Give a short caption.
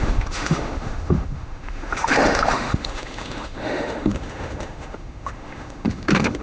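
Scattered knocks, clatter and splashy handling noises in a small fishing boat as a just-hooked perch is landed and handled.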